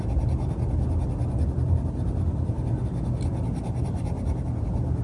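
Soft, steady scratching of an unsharpened Mondo Llama colored pencil shading on coloring-book paper.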